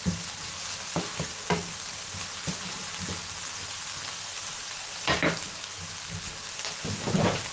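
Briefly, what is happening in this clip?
Diced red onion sizzling steadily in a non-stick frying pan.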